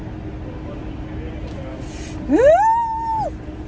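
A woman's voice gives one high "whoo": it slides quickly upward, holds a high note for about half a second, then drops away, a little past halfway through. Under it runs the steady low hum of the car idling.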